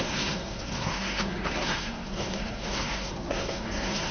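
Gloved hand rubbing and squeezing a crumbly mix of chopped dates, hazelnuts and shredded coconut in a glass bowl: faint, irregular rustling, over a steady low hum.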